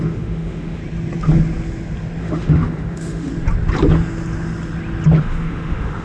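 Small waves slapping against the hull of a small boat: a short knock about every second and a bit, over a steady low hum.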